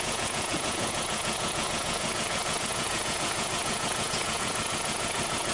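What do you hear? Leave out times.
2012 Hyundai Accent four-cylinder engine idling under the open hood, a steady run with a fast, fine ticking. It is misfiring on cylinder 3, whose fuel injector gets no voltage or current pulse from the ECU.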